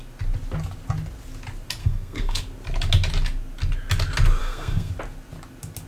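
Typing on a computer keyboard: an irregular run of key clicks, each with a low thump, stopping shortly before the end.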